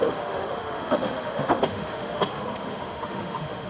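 Narrow-gauge railway carriages rolling past over the track, their wheels clacking over rail joints. A few separate sharp clacks come between about one and two and a half seconds in, and the sound gets fainter as the train draws away.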